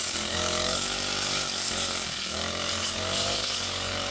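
Small two-stroke brush cutter engine running under load, revving up and down repeatedly as it cuts through weeds and undergrowth.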